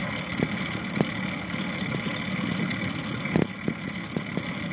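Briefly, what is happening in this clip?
Longboard wheels rolling steadily over pavement.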